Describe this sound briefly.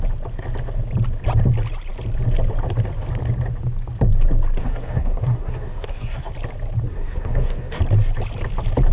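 Kayak being paddled: the paddle dips and splashes in uneven swells, and water washes along the hull, over a steady low rumble, with occasional sharp knocks.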